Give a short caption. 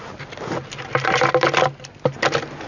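Rustling and handling noise in dry grass as the fuse of a large firework shell is draped over its mortar tube.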